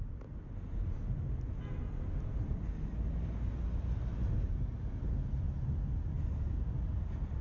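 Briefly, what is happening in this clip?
Wind buffeting the microphone outdoors, a steady low rumble that swells and dips, with a faint hum of street traffic underneath.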